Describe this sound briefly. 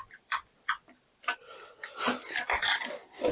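A few faint metallic clicks as pliers work a hose clamp.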